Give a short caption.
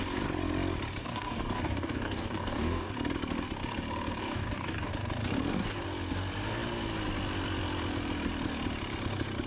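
Enduro dirt bike engine running at low speed.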